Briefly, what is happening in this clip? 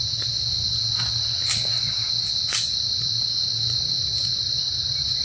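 Steady, high-pitched chorus of crickets at dusk.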